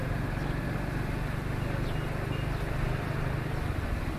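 Motorcycle engine running at low riding speed, a steady low hum over wind and road noise; the engine note eases off about four seconds in.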